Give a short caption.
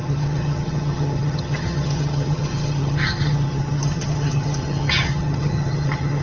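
Steady low hum of a car's interior throughout, with a few faint short knocks and rustles.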